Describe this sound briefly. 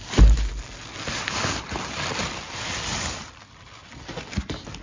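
Plastic wrapping and packing tape crinkling and tearing as a parcel is unwrapped.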